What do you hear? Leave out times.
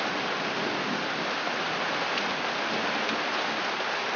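Heavy rain pouring steadily onto a wooden deck and garden plants.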